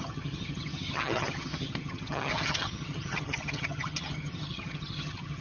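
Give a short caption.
Water splashing and sloshing as a caught fish is handled in a plastic bottle trap and tipped into shallow muddy water.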